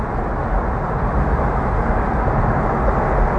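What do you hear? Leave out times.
Kenworth W900 semi-truck with a reefer trailer running at highway speed alongside, its diesel engine and tyres giving a steady low rumble mixed with road and wind noise.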